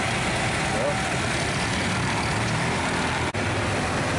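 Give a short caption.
A vehicle engine running steadily at low speed, a constant low rumble throughout.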